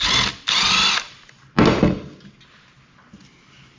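Cordless electric ratchet running in two short bursts, spinning out the 10 mm screws that hold the exhaust on a 168F small diesel engine. A single sharp thunk follows about two seconds in.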